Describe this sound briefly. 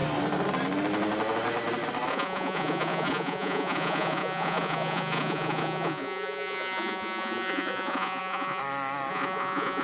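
Hillclimb ATV engine held at high revs at the bottom of the hill, the revs dropping and climbing back several times.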